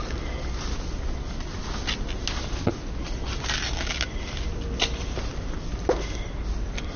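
Bamboo shoot being peeled with a knife: the dry husk cracks and tears with a few scattered sharp snaps over soft rustling.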